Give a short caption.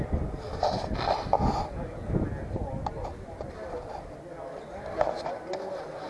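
Indistinct voices of people talking nearby, over a low, uneven rumble.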